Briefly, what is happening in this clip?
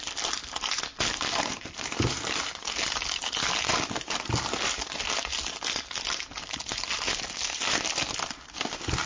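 Silver foil trading-card packs being torn open and handled, a continuous crinkling and crackling of foil wrappers with sharp tearing sounds and a few louder stretches of crinkling.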